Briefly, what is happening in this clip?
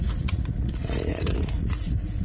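Paper rustling and crinkling as a folded instruction leaflet is unfolded and handled, in two spells.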